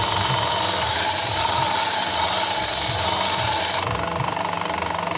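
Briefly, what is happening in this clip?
Ferm belt sander running with a steady motor hum, a wooden box frame pressed onto the moving sanding belt in three long passes.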